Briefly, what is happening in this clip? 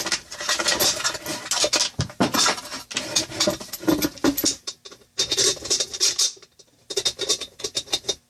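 Handling noise as a homemade grinder stand is put together: a few scattered clicks and taps of a wooden disc on a metal square-tube arm.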